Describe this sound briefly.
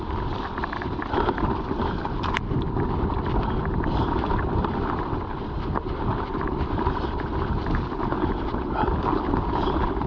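Wind rushing over the microphone and mountain bike tyres rumbling over rough ground on a fast descent.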